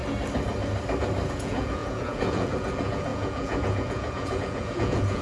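Steady running noise of a Romancecar electric train under way, heard from inside its front observation cabin: a continuous low rumble of wheels on rail.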